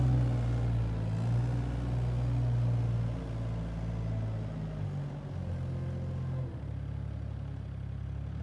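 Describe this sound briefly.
Compact wheel loader's diesel engine running under load, its pitch rising and falling again and again as the machine pushes manure along the barn alley and backs up.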